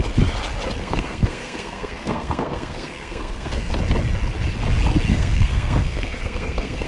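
Wind buffeting the microphone as a mountain bike rolls along a rough track, with scattered knocks from the bike over bumps; the rumble grows louder about halfway through.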